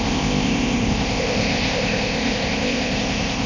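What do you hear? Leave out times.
Pressure washer running steadily, its engine under an even hiss of high-pressure water from a flat surface cleaner spraying block paving.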